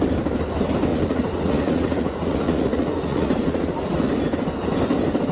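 Passenger train cars passing close by at speed: a steady rumble of steel wheels on the rails with a clickety-clack from the rail joints.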